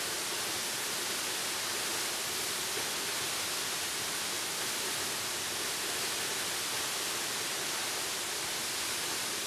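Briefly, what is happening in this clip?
Tall waterfall plunging down a cliff: a steady, even rush of falling water.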